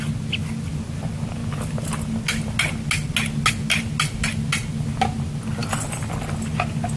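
A butcher's knife honed on a sharpening steel: about nine quick metal strokes, roughly four a second, starting about two seconds in, over a steady low hum.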